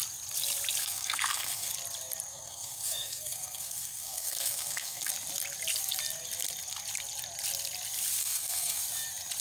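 Hands working in a shallow muddy water hole: wet squelches, small splashes and trickling water, in short irregular bursts.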